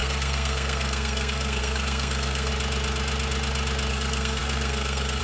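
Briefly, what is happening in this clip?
Audi B7 S4's 4.2-litre V8 idling steadily with a loud, rapid ticking from the valve train. The tick seems to come from the rear of cylinder bank 1, loudest near the cam adjusters and cylinder 4 valve train.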